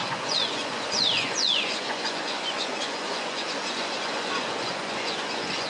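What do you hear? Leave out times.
Small birds chirping.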